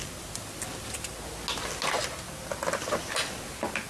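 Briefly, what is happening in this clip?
Irregular small clicks and plastic knocks of hands handling a control wire at a DIN-rail circuit breaker terminal and the slotted cable duct, a few sharper clicks spread through.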